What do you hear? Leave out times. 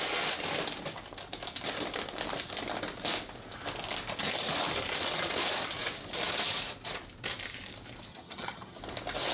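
Wrapping paper being torn and crumpled as a present is unwrapped, in irregular rustling spurts.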